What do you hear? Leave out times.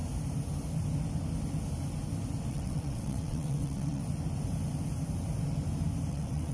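Compressed-air paint spray gun hissing as it sprays clear coat onto a car panel.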